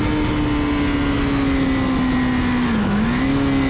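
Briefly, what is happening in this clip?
Race motorcycle engine heard from on board at full throttle on a circuit.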